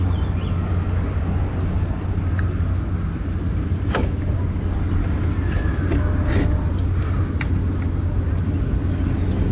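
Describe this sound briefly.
Steady low hum with scattered small clicks and knocks as the metal pin and plastic lever of a Spinlock rope clutch are handled and fitted.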